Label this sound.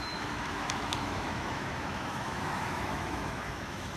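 motorcade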